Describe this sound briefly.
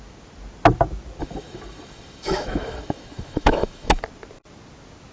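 A band-powered speargun fired underwater, heard through an action camera's housing.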